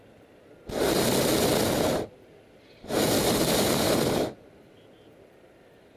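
Hot-air balloon's propane burner firing in two loud blasts of about a second and a half each, with a short gap between. Each blast is an even rushing noise that starts and stops abruptly.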